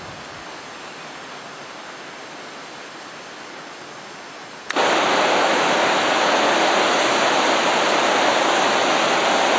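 Steady rushing of water at a hydroelectric dam. It is faint at first, then, after a sudden click about halfway through, much louder and fuller as the recording moves to the dam wall.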